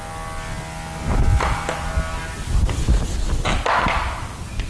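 Chalk scratching on a blackboard in short strokes as a word is written, the loudest strokes about one and a half seconds in and about four seconds in, with low thuds underneath.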